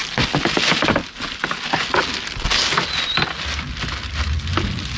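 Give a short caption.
Clear plastic wrapping crinkling and rustling as it is handled.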